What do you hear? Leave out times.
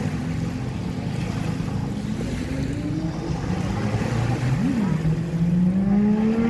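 An engine drones over small waves washing on a sandy shore.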